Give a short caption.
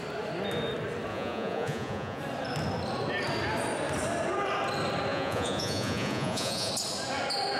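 Basketball dribbled on a hardwood gym floor, with sneakers squeaking and players' voices echoing in the hall.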